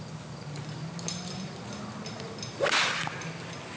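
Golf iron striking the ball off fairway turf on an approach shot: one sharp crack about three seconds in, with a faint tick just after.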